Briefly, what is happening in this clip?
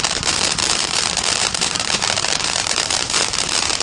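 Big Fireworks 'Lost World' (BF2517) ground fountain burning: a steady rushing hiss of spraying sparks thick with rapid crackling.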